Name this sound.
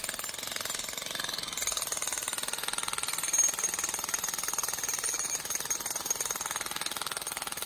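jackhammer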